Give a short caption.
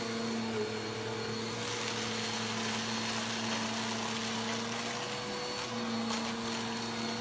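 Bagless upright vacuum cleaner running steadily over carpet, sucking up fine dirt with a light crunch.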